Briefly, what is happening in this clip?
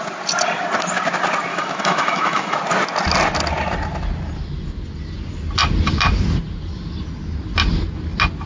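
Light metallic clicks and taps as small steel screws are picked up and set into nuts in a 3D-printed plastic hub.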